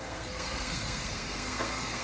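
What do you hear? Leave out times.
Kobelco crawler excavator's diesel engine running steadily under load while it digs and loads earth.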